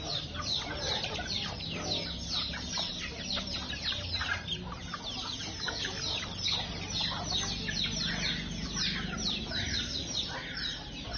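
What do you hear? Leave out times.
A flock of young bantam chickens clucking and calling continuously while they feed on scattered grain, with many short high calls overlapping throughout.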